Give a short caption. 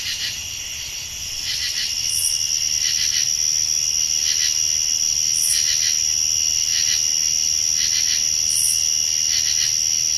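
Evening chorus of crickets and other night insects: a steady high trill.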